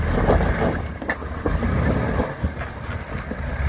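Jeep Wrangler engine running low and slow as the Jeep crawls over rocks, with wind buffeting the microphone. A single sharp knock about a second in.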